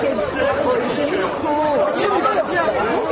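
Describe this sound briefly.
Crowd chatter: many people talking over one another at close range, with no single voice standing out.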